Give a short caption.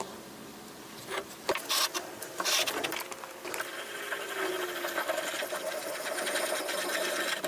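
Rusty cast-iron drill press vise being taken apart by hand: sharp metal knocks and clinks from a punch on the jaw pin, the lead screw and a wrench on a nut, between stretches of steady mechanical whirring.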